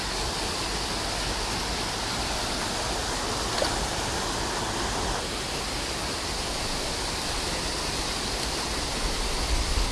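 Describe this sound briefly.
Steady rushing of fast, high-running stream water pouring over a waterfall.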